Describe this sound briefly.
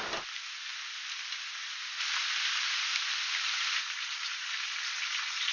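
Steady rain pattering and hissing.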